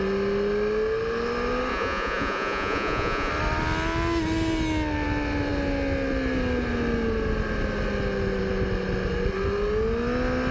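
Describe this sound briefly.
A racing vehicle's engine lapping the circuit. Its note rises and falls in long sweeps as it accelerates and slows through the corners.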